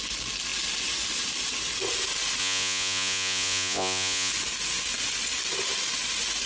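Sliced onions frying in melted butter in a nonstick pan, a steady sizzling hiss, with three short knocks from stirring against the pan.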